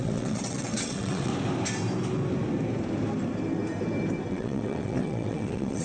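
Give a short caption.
SNCF X 2800 diesel railcar rolling slowly past at close range, its engine running under a steady rumble and growing louder as it passes.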